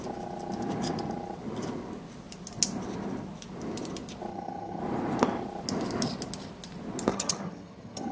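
Small metal parts of the ISSC MK22 trigger group and a coil spring being handled and fitted together by hand: scattered light clicks and ticks, a few sharper. A faint low hum comes and goes between them.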